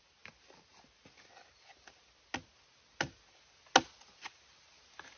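Large knife chopping down onto a wooden log as stems are trimmed off freshly picked wild mushrooms. Irregular sharp chops with faint taps between them, the loudest about three and a half seconds in.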